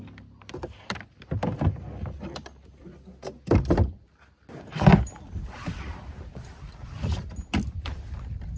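Gear being unloaded from a plastic kayak: bungee cords unhooked with clicks and knocks, the hatch cover lifted off with two hard thuds about three and a half and four and a half seconds in, then a nylon dry bag rustling as it is pulled out of the hull.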